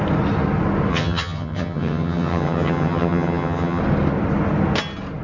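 Metal spatula clanking against a large aluminium stockpot while a big batch of meat and onions is stirred. There are a few sharp knocks about half a second in and another near the end, over a steady loud roar with a low hum.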